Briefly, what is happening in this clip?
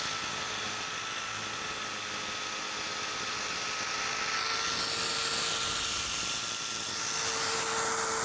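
Corded electric foam-cutting saw running steadily as it slices through thick foam.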